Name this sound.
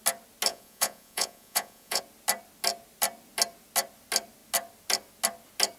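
clock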